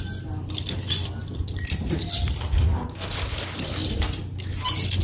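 Clear plastic clothes hangers clicking and scraping against each other and the rack as they are pushed along, with sharp clacks about 2 s in and near the end, over a steady low hum of store background noise.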